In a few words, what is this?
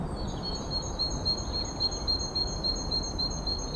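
ambience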